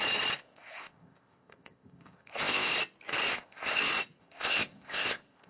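Einhell cordless impact wrench hammering on a car wheel's lug nuts in about six short bursts of trigger pulls, one near the start and five close together from about two seconds in.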